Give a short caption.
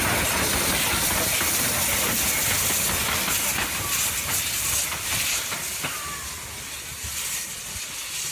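BR Standard 9F 2-10-0 steam locomotive passing close by: steam hissing, with the clank of its wheels and motion.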